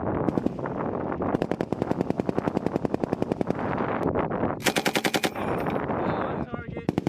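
M240B 7.62 mm machine guns firing long bursts of rapid automatic fire, the shots running close together. A louder, sharper burst comes about four and a half seconds in, and after a short lull a final burst comes near the end.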